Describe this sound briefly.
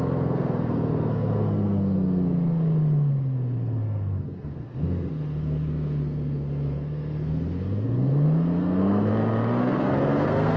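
2009 Mercedes SL65 AMG's twin-turbo V12 running through a Renntech exhaust while driven.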